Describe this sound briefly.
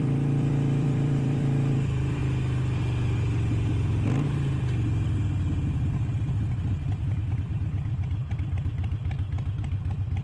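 2013 Harley-Davidson Sportster Iron 883's air-cooled V-twin engine, heard from the rider's seat: running steadily at cruise.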